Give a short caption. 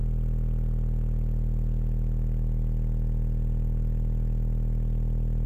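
Car audio subwoofer system playing a 40 Hz sine test tone at full power: a steady, very loud deep drone measuring about 146 dB on the bass meter.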